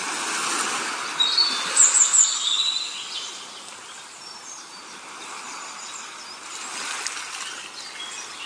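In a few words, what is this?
bird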